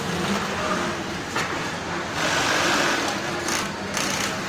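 Steady mechanical running noise of industrial sewing machines, with a louder stretch of about a second a little past the middle.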